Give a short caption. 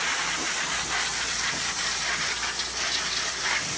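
High-pressure washer wand blasting water onto a semi-truck tractor's cab and drive tyres: a loud, steady hiss of the jet hitting metal and rubber, over a steady low hum.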